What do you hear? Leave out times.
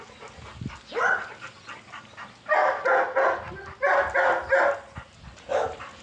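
Several dogs barking.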